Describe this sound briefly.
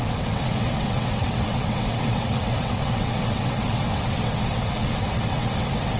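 Steady low mechanical hum of a running motor.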